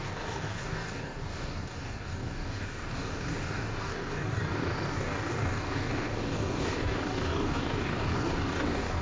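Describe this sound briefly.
Tractor diesel engine running steadily at idle, with rustling and crunching close by.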